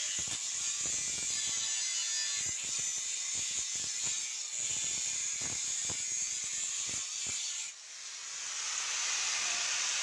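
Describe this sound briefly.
Bosch GWS 060 angle grinder running continuously, its cutting disc grinding into steel angle iron.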